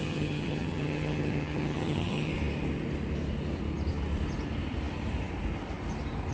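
Road traffic: cars going past, one right at the start and another about two and a half seconds in, over a steady low engine rumble.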